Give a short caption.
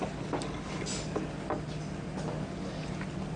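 Steady low mechanical hum, with a few light clicks of a fork against a plate and a bread basket.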